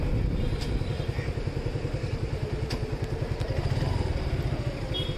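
Motorcycle engine idling with a steady fast low pulse, swelling slightly about three and a half seconds in.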